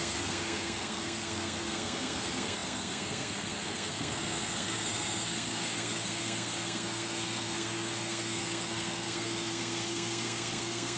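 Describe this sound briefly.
A machine's engine running steadily at constant speed, a continuous hum without changes.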